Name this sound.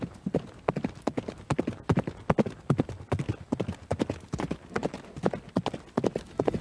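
footsteps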